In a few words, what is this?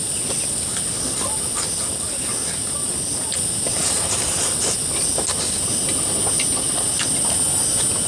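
insects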